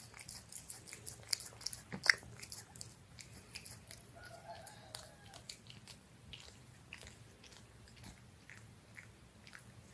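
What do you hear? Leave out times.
A cat eating soft wet food from a small tin: a faint, quick run of wet chewing and lapping clicks.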